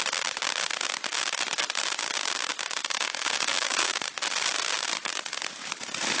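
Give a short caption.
A 200-gram fountain firework spraying sparks with a steady, loud rushing hiss.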